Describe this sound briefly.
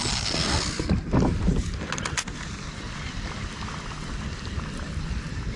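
A cast with a baitcasting rod and reel.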